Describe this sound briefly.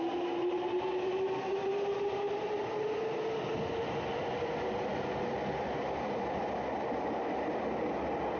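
Subway train accelerating away from the platform.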